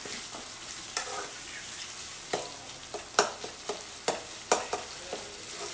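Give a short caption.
Onion-tomato masala sizzling as it fries in a metal kadhai, with a metal spatula scraping and knocking against the pan as it is stirred.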